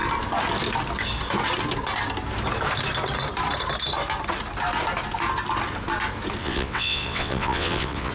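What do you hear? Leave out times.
Glass bottles and aluminium cans clinking and rattling against each other as they are handled and pushed into the intake ports of reverse vending machines, over a steady low hum.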